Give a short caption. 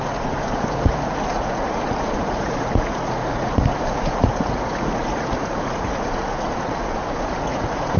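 Fast stream rapids running between ice edges: a steady rush of water, with scattered sharp ticks and splashes.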